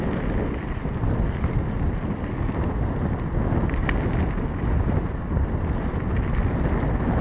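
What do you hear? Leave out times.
Wind rushing over the camera microphone as a Scott Scale 970 mountain bike rolls along a dirt road, with the tyres crunching on loose gravel and scattered small clicks and rattles from the bike.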